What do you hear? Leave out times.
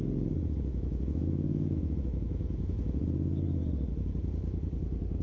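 A Polaris RZR side-by-side's engine runs steadily at low revs.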